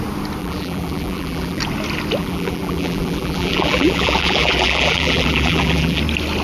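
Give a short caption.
A hooked sheepshead splashing at the water's surface as it is brought to the landing net.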